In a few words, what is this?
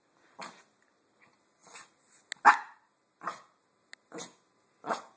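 dog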